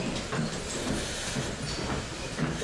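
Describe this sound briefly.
Firefighters in masked breathing apparatus moving up a stairwell with a hose: a steady hiss with scattered footfalls and knocks of equipment.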